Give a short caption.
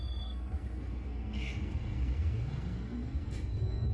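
Škoda 30Tr SOR trolleybus heard from inside the cabin as it pulls away.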